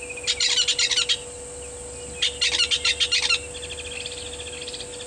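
A bird calling in two loud bursts of rapid repeated notes, each about a second long, followed by a softer, quicker trill.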